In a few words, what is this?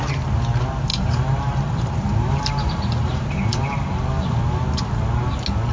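animal calls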